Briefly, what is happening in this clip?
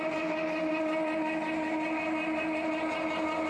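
Charcoal briquette extruder running with a steady, unchanging whine and hum.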